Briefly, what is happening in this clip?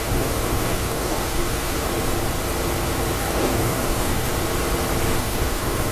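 Steady background hiss with a faint, steady low hum of several tones under it: microphone and room noise.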